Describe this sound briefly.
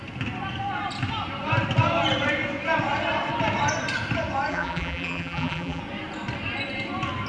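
Basketball being dribbled on a hardwood gym floor during a game, with short sharp knocks over background voices of spectators and players.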